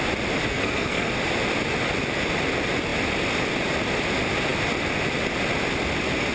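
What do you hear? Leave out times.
Steady noise of a helicopter in flight, its engine and rotor mixed with wind rushing over the microphone, unchanging throughout.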